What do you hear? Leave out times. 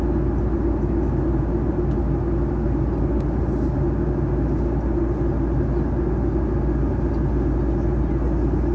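Steady drone of a Boeing 737-800's CFM56-7B turbofan engines and rushing airflow, heard inside the cabin from a window seat beside the wing, in flight.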